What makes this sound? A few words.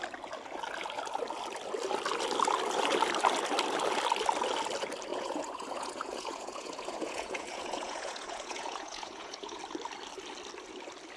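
stream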